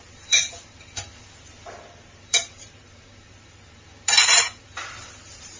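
A metal knife and utensils clinking against ceramic bowls and plates: a few single sharp clinks, then a quick cluster of clinks about four seconds in, the loudest.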